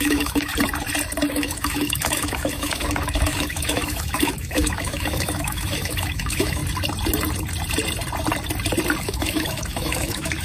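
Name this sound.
liquid pouring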